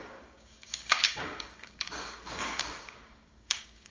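Small hard objects handled and set down close to the microphone: a few sharp clicks and knocks with rustling in between.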